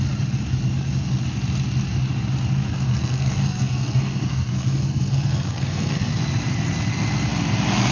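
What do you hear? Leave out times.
Modified pulling tractor's engines held at high revs.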